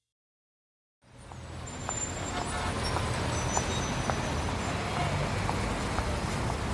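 Silence for about a second, then a steady low rumbling noise fades in over a couple of seconds, with faint brief tones and ticks scattered over it.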